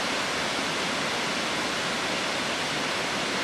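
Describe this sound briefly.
Waterfall cascading over rock: a steady, even rush of falling water that does not change.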